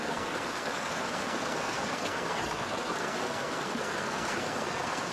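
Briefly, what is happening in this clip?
Mountain stream water running over rocks, a steady rushing.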